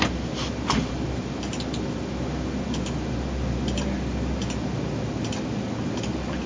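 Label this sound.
computer mouse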